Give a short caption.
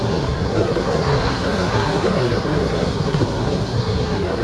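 Steady rush of wind noise on the microphone of a camera mounted on a hang glider in flight, airflow buffeting it with slow swells in loudness.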